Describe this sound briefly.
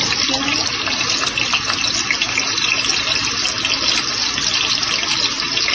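Potato slices frying in hot desi ghee in a pressure cooker pan.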